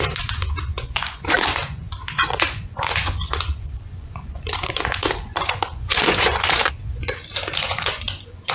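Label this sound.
plastic bag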